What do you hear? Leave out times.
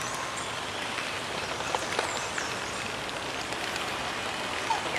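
Steady outdoor background hiss with short, high bird chirps scattered throughout.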